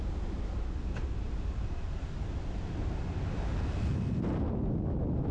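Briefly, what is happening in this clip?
Loud rush of wind and aircraft engine noise at the open door of a small high-wing plane in flight, buffeting the helmet camera's microphone.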